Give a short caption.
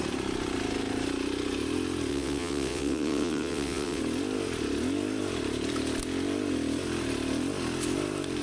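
Beta Xtrainer 300's two-stroke single-cylinder dirt bike engine running under riding load, its note rising and falling with the throttle. Occasional short knocks and clatter from the bike over rough ground.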